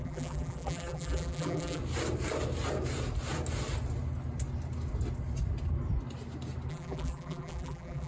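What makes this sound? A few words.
rag wiping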